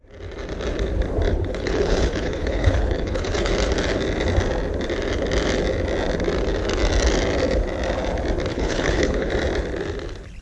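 Wind buffeting an action camera's microphone over a deep rumble of board wheels rolling fast on asphalt. It starts suddenly and drops off sharply shortly before the end.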